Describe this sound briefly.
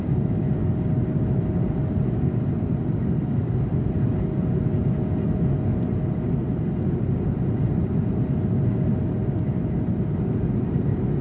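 Steady cabin noise of an Airbus A220-100 in flight: its Pratt & Whitney PW1500G geared turbofan engines and the rush of air past the fuselage, heard from a window seat over the wing, with a steady hum running under it.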